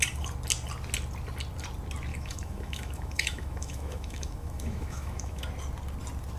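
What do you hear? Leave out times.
Ice cream bars being eaten off the stick: scattered small bites, mouth clicks and wet eating noises, over a steady low hum.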